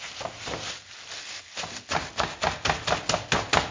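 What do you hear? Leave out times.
Crumpled household plastic film dabbed rapidly and rhythmically onto wet acrylic paint on a canvas.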